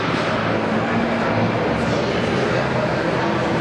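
Loud, steady crowd noise in a gym hall, many voices at once during a bench-press attempt.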